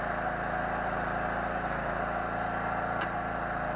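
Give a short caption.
Small 9 hp engine of a towable backhoe running steadily while it drives the hydraulic digging arm. A few sharp knocks come through as the bucket works in stony soil.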